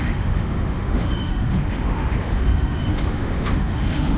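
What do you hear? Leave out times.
Steady low rumble of distant city traffic, with birds chirping and calling in the trees over it.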